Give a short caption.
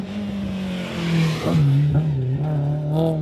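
Historic rally car's engine revving hard, its pitch rising and falling again and again.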